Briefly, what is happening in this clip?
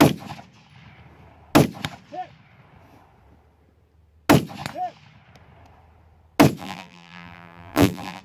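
AR-15 rifle firing about fifteen shots in uneven strings with short pauses.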